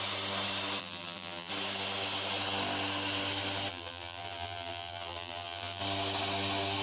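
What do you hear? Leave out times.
Makita random-orbit (eccentric) electric sander running with a steady motor hum while it sands a painted wooden sash window frame smooth.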